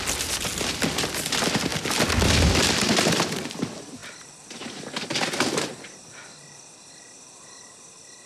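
Bundles of banknotes spilling out of a bag and tumbling onto a tent floor: a rustling, clattering cascade with a dull thump about two and a half seconds in, then a shorter second rustle. From about six seconds on only crickets chirping faintly.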